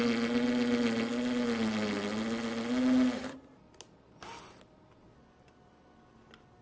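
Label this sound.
electric drill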